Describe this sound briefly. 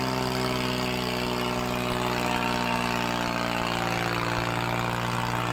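New Holland 3630 tractor's three-cylinder diesel engine running hard under pulling load, a steady, unbroken drone.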